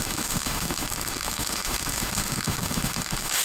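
Scattered sharp crackles and ticks from a campfire and its foil-wrapped food. About three and a half seconds in, a louder, steady sizzle starts: potatoes and sausages frying in a pot over the coals.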